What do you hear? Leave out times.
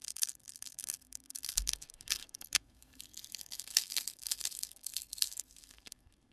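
Hands squeezing and tearing lumps of cured construction foam close to the microphone: crisp crunching and crackling, a meringue-like crunch.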